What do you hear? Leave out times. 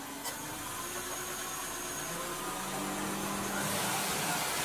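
Subaru Baja's flat-four engine idling with the A/C running during the refrigerant recharge, a steady engine-bay noise.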